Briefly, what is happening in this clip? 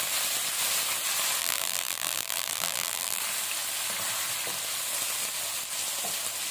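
Raw chicken pieces and sliced onions sizzling in hot ghee in a nonstick wok on a medium flame, stirred with a silicone spatula.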